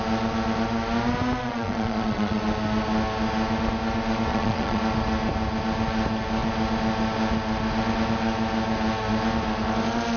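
Drone's electric motors and propellers heard from its onboard camera: a steady buzzing hum whose pitch rises briefly about one and a half seconds in and again near the end, as the rotors speed up to hold position.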